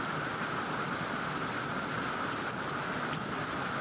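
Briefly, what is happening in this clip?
Heavy rain pouring steadily onto tree leaves and a tiled roof.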